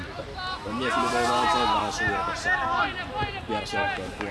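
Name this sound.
voices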